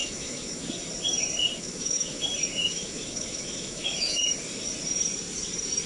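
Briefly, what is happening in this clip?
A steady high-pitched insect drone from crickets or cicadas.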